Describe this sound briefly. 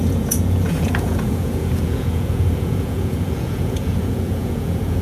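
A few faint clicks over a low steady hum as a Lava Lite lava lamp is switched on.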